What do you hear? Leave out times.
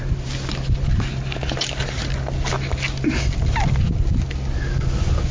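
Handling noise from a whiting being laid and held on a plastic measuring mat: scattered knocks, clicks and rustles, with a few short squeaks, over a steady low hum.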